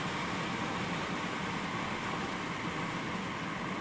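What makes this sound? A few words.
car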